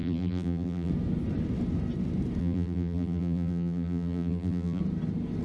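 Boeing 737-800's CFM56-7B jet engines and wheel rumble during the takeoff roll, heard from inside the cabin: a loud, steady low roar with a hum underneath.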